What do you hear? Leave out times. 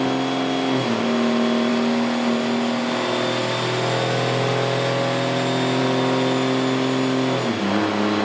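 6.7-litre Cummins inline-six turbo diesel running hard on a chassis dyno. Its pitch holds steady in long stretches broken by four brief dips.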